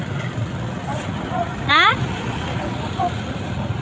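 A steady low rumble of street traffic, with a short rising 'Ha?' from a woman's voice about two seconds in.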